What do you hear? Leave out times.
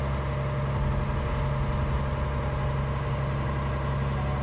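Fishing boat's engine running steadily under way, heard from inside the wheelhouse, a deep even drone.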